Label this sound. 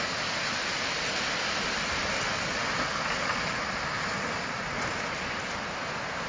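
ocean waves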